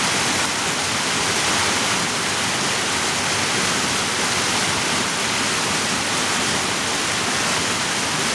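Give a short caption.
Mountain creek cascading over boulders in a narrow rock gorge: a steady, loud rush of white water.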